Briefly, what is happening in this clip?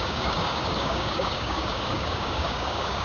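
Sea waves washing against a rocky cliff.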